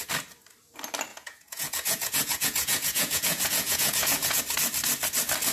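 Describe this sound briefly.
Chalk sticks grated on a stainless-steel box grater.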